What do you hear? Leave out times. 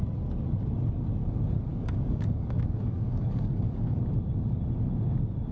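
Airbus A330-200 airliner heard from inside the cabin through the last of the approach, touchdown and roll-out on a wet runway: a loud, steady, deep rumble of engines, airflow and wheels, with a few faint clicks.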